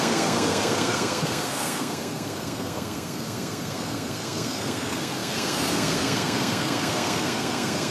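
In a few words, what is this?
sea waves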